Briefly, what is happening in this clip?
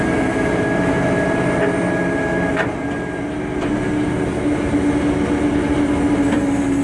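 Airbus A330-200 pushback heard from beside the nose gear and towbar: a loud, steady mechanical drone of the pushback tug and the aircraft.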